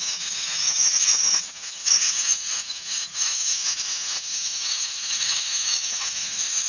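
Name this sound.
hiss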